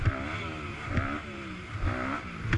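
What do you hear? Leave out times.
Motocross bike engine heard from on board, revving up and falling back again and again as the rider accelerates, shifts and rolls off for corners, with short low thumps from the rough track.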